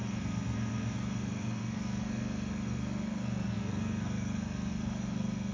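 Engine of a small trackless road train running steadily as it pulls its carriages along, heard from an open passenger carriage: a steady low drone.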